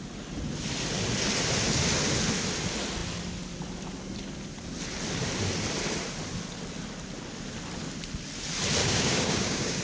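Small waves breaking and washing up on a sandy beach, the surf swelling three times about every four seconds.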